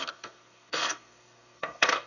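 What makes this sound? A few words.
metal handling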